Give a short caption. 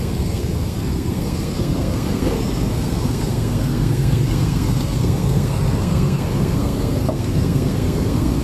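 Steady low rumble of street traffic, with faint voices now and then.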